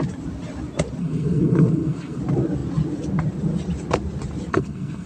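Footsteps of a hiker walking up a trail: sharp steps about every two-thirds of a second over a low, steady rumble.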